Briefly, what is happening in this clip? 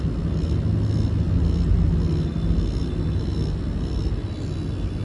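Permanent-makeup tattoo machine running with a steady low hum.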